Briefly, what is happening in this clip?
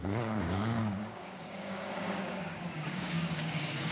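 Lada rally car's engine revving hard on a gravel stage, its pitch climbing and dropping again and again through gear changes and lifts off the throttle.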